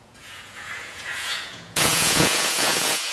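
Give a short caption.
A few light knocks.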